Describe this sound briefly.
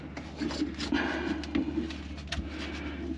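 Irregular clattering, clinking and knocking of hard objects, metal and dishware among them, with some rubbing, over a steady low hum.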